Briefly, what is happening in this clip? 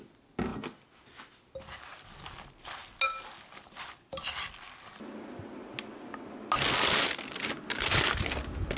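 Close-up kitchen and table handling sounds: a metal spoon clinking against a glass bowl of salad, ice cubes knocked from a plastic tray into a glass, and many short clicks and knocks.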